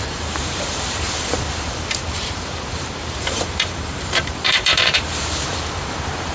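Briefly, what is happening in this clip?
A wooden stick being twisted in a tight cord loop, windlass-style, to clamp a split-log vise: a few faint creaks and clicks.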